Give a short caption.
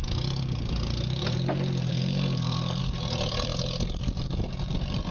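Toyota pickup's engine working as the truck crawls up a rocky off-road trail.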